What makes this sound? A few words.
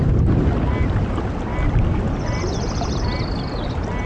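wind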